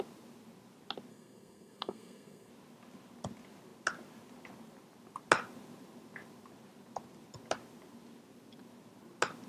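Scattered single clicks of a computer mouse and keyboard, about ten at irregular intervals, with near silence between them.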